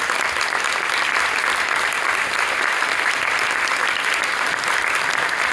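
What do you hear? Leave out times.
A brief hush.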